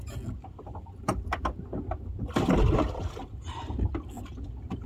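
Hands working in a bass boat's livewell to grab a smallmouth bass: scattered knocks and clicks against the tank, with a louder rush of splashing water about two and a half seconds in.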